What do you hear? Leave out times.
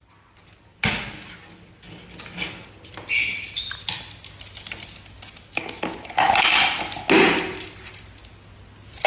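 Lovebird handling toys on a hard tabletop.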